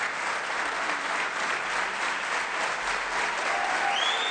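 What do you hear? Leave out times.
Concert-hall audience applauding, a long steady ovation.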